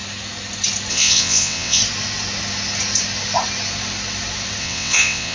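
A few short clinks and taps of kitchen utensils and vessels: a quick cluster about half a second in, a couple of single taps, and one sharper, ringing clink about four and a half seconds in.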